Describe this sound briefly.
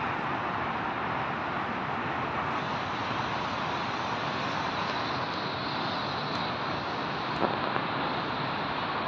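Steady wash of distant road traffic from a busy multi-lane highway far below, with a couple of faint clicks.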